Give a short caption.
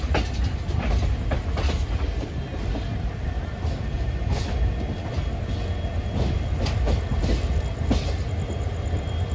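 Passenger express train running slowly into a station, heard from an open coach door: a steady rumble with the wheels clicking and clattering over rail joints and points.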